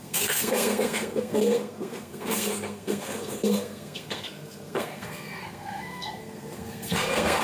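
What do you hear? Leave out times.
Kitchen dishes and utensils clattering as bowls and pans are handled and set down.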